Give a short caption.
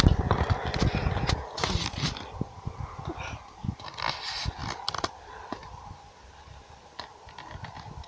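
Rustling and clicking handling noise close to the microphone of a hand-held camera.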